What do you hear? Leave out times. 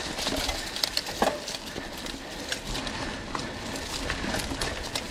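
Mountain bike ridden over a forest trail.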